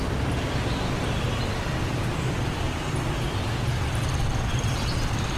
Soundscapes > Urban
250801 115730 PH Loud siren in Calapan
Loud warning siren in Calapan city at 12PM. Everyday at 7AM, 12PM and 5PM, people living in Calapan city (Oriental Mindoro, Philippines) can hear the loud siren audible at #0:42. As I recorded it as 12PM, one can also hear some people passing by while chatting, and traffic in the town. Recorded in August 2025 with a Zoom H6essential (built-in XY microphones). Fade in/out applied in Audacity.
alarm, alert, ambience, atmosphere, bomb, Calapan-city, city, civil, danger, defence, disaster, field-recording, fire, hurricane, loud, military, noisy, people, Philippines, siren, soundscape, tornado, town, traffic, typhoon, urban, vehicles, voices